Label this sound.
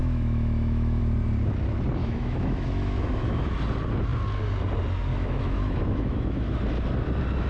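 motorcycle engine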